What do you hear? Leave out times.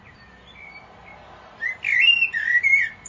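European robin singing.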